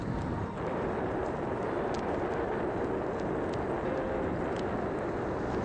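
Steady low rushing rumble of wind buffeting the microphone, with a few faint ticks.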